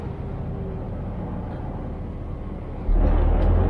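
Scania truck under way, its engine and road noise running steadily. About three seconds in, a sudden, louder rumble sets in.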